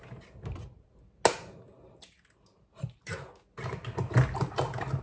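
Eggs cracked against the rim of a stainless steel bowl: a sharp tap about one and a half seconds in, then a run of small crackling clicks from the shells breaking in the last second and a half.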